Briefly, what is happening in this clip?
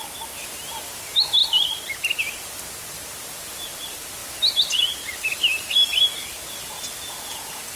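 Wild birds calling.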